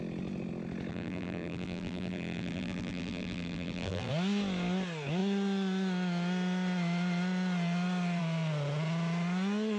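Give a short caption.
Petrol chainsaw cutting into a tree trunk.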